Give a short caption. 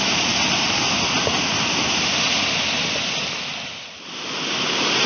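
Rushing white water of a creek cascade pouring over a rock ledge into a pool, a steady noise.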